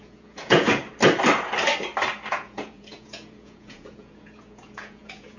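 Refrigerator door ice-and-water dispenser worked by a dog: a burst of clattering and knocks for about two seconds starting about half a second in, then a few lighter clicks, over a faint steady hum.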